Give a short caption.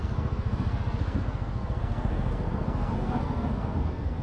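City street traffic: cars and other vehicles passing with a steady low rumble.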